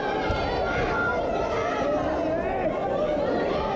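Spectator crowd chatter: many voices talking and calling out at once, with no single voice standing out.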